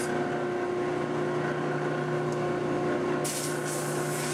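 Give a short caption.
Bench buffing machine running with a steady hum while a buff rake is held against the spinning wheel, a harsh scraping hiss, raking buffing compound off the wheel's edges.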